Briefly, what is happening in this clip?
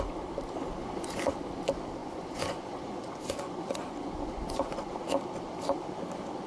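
Stream running steadily over rocks.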